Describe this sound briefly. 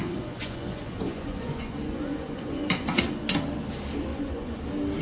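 Metal clinks and knocks as a steel bar works a screw-type support stand under a generator trolley: scattered light taps.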